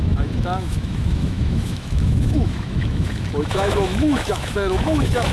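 Wind rumbling on the microphone, with a few short pitched voice-like calls in the second half, the loudest a little past the middle.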